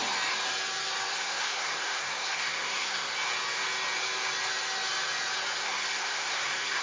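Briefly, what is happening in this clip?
Helen of Troy hot-air styling brush running, its fan blowing with a steady hiss and a faint constant hum while it is worked through a beard.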